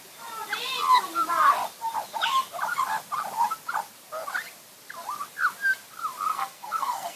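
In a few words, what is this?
magpie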